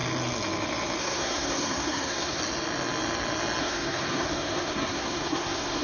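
100 W pulsed laser rust cleaner working on a rusty metal block, a steady hiss with a faint steady whine under it.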